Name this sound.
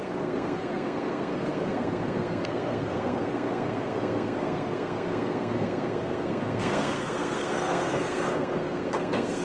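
CNC machining center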